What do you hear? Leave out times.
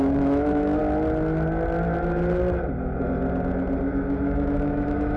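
Porsche Cayman S flat-six heard from inside the cabin, accelerating at full throttle with its pitch climbing.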